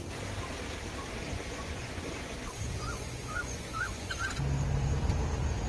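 Outdoor background with a low rumble and hiss. A few short bird chirps come in the middle, and a low steady hum joins about four and a half seconds in.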